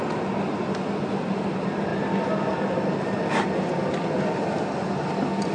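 Steady hum from the standing EF65 1105 electric locomotive, with one brief sharp click a little past the middle.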